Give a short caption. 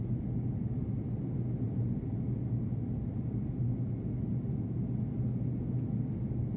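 Steady airliner cabin drone of engines and rushing air heard from inside the cabin, with a strong low hum, as the plane descends toward landing.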